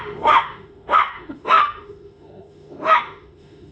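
Cairn terrier puppy barking at its own reflection in a mirror: four short barks about half a second apart, a pause, then one more.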